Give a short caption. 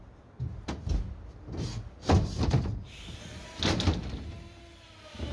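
A plywood sheet knocking and clattering as it is laid down onto a steel bed frame.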